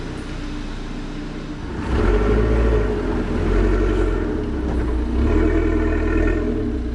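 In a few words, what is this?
car engine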